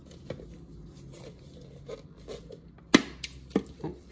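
Plastic Great Ball case being fitted together by hand: light clicks and handling, then a sharp snap about three seconds in and another about half a second later.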